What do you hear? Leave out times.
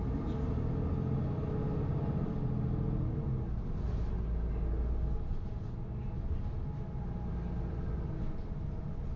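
City transit bus under way, heard from inside the cabin: steady engine and road rumble.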